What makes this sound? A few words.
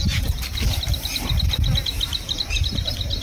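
animal chirping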